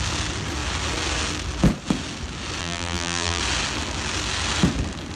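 Fireworks going off: a steady, dense crackling, with two sharp bangs close together about two seconds in and another bang about four and a half seconds in.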